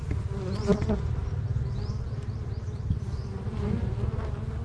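A swarm of honeybees buzzing close around the microphone, stirred up after their hive box was opened; the bees are agitated and stinging.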